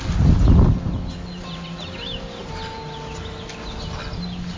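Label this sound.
bird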